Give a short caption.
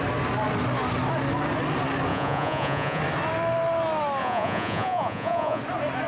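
Engines of several banger racing cars running and revving together, their notes rising and falling, with noisy spectators talking close by.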